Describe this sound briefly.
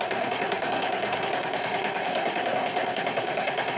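Stuart triple-expansion model marine steam engine running fast on live steam, giving a rapid, even beat that holds steady throughout.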